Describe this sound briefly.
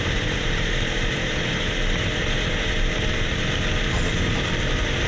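Go-kart engine running steadily as the kart drives down the track, heard up close from the driver's seat.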